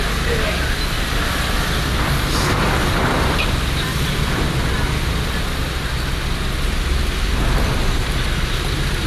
仁祥公園, Zhongli Dist., Taoyuan City - in the Park
in the Park, Traffic sound, Binaural recordings, Sony PCM D100+ Soundman OKM II
Zhongli District, Taoyuan City, Taiwan, 29 November 2017